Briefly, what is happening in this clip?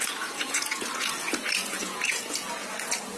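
A person biting and chewing a fried eggplant slice and rice, with irregular wet mouth clicks and smacks.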